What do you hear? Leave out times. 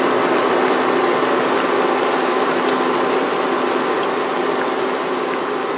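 Pork chops simmering in sauce in a wok: a steady bubbling and light sizzle of the cooking liquid, with a faint steady hum underneath.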